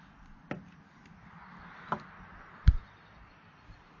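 Light metal clicks and knocks as a spreader is worked free of its fitting on an aluminium sailboat mast, with one louder thump about three seconds in.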